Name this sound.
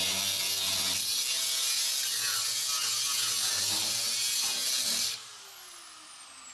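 angle grinder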